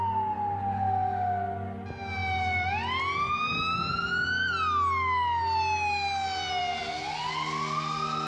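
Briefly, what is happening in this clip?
Ambulance siren wailing.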